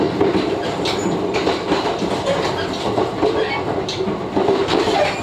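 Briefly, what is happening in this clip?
Inside a JR West 227 series electric train.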